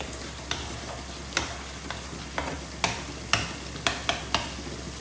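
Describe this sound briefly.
Wooden spatula stirring mutton curry in a non-stick frying pan.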